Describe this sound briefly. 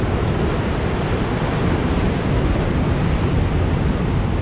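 Rough Black Sea surf in a storm, breaking and washing over shoreline rocks in a steady rush, with wind buffeting the microphone.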